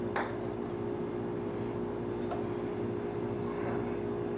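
A steady mechanical hum with a low pitched tone, and one sharp click about a third of a second in as a pepper shaker is set down on the counter.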